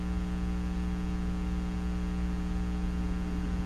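Steady electrical mains hum in the recording, a low buzz of several even tones with a faint hiss under it.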